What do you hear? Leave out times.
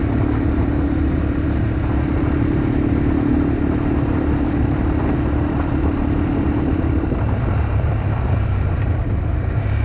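Yamaha TW200 single-cylinder four-stroke motorcycle engine running steadily while riding on a gravel road.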